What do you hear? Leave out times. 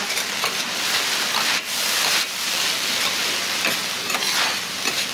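Sauce sizzling hard on a hot teppan iron griddle over frying noodles and rice, with metal spatulas scraping and tapping on the plate.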